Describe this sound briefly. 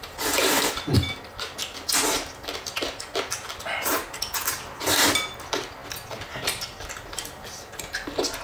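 Bowls of noodle soup being slurped and chewed, with a light clink of chopsticks on the bowls.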